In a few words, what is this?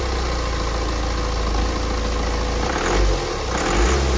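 car engine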